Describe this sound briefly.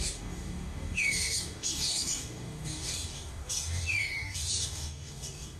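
White-rumped shamas calling in an aviary.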